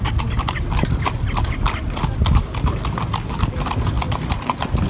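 Carriage horse's hooves clip-clopping on a paved street, several sharp, even hoofbeats a second over a low rumble.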